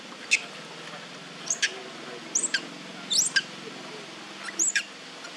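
Short, high-pitched squeaky chirps from a small animal or bird, repeated about once a second, over a faint low hum.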